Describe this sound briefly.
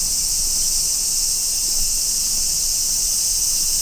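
Chorus of summer cicadas in the surrounding trees, a steady, high-pitched shrill drone that holds unbroken throughout.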